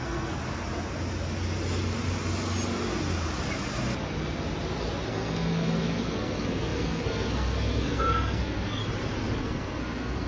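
Steady street noise of traffic, with a strong low rumble and a background hiss, starting suddenly about a third of half a second in.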